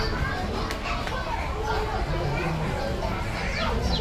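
Indistinct background chatter of shoppers, with high children's voices among it, running steadily and not close by.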